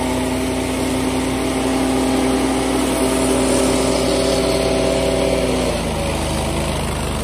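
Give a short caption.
Stump grinder engine running while its cutting wheel grinds a soft willow stump, with a rough grinding noise over the engine. The engine pitch wavers and sags under load while cutting.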